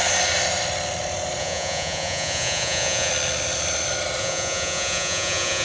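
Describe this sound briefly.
Scale RC model helicopter (MD500D) in flight.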